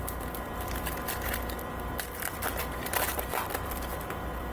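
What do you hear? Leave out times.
Topps Chrome trading cards being shuffled and handled by hand.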